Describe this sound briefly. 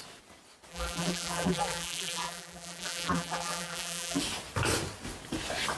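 A golden retriever and a black Labrador puppy play-fighting, with irregular bursts of breathy huffing and scuffling.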